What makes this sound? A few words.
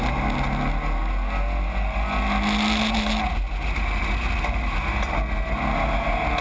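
race car engine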